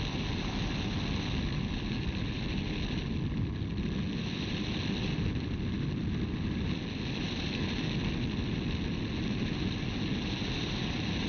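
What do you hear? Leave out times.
Gyrocopter in flight: its engine and pusher propeller run steadily at cruise power under loud wind rush on the externally mounted camera.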